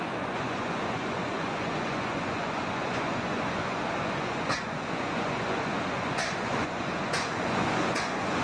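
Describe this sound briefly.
Muddy river floodwater rushing steadily in a torrent.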